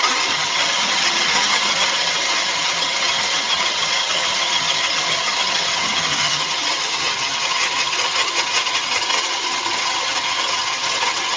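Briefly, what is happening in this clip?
Brushed RC motor running a knockoff SCX10-style transmission, printed driveshaft and 3D-printed differential with the wheels spinning free: a loud gear whine and rattle whose pitch shifts a few times as the throttle changes. Most of the noise comes from the motor and transmission rather than the differential.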